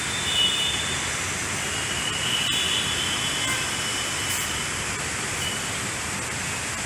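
Steady city road traffic noise, dense and low, with a few faint distant vehicle horns in the first half.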